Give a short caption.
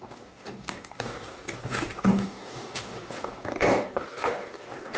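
A cardboard box with packing tape being handled and opened by hand: rustling and scraping of cardboard, with several sharp knocks and taps of the box.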